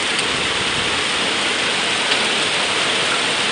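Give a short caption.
Heavy rain pouring down steadily, a dense even hiss, with a few sharper ticks of drops landing close by.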